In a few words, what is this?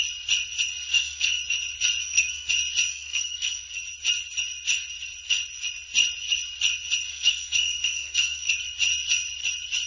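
sleigh bells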